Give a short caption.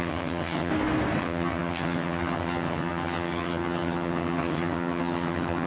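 Outdoor city background.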